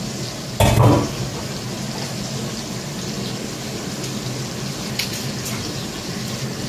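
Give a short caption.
Stone pestle knocking into a stone mortar (Indonesian cobek and ulekan) as chillies, shallots and garlic are pounded for sambal.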